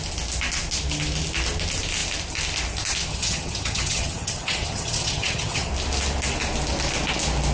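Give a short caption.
Rain falling on a wet concrete patio: a steady patter of many separate drops hitting the ground.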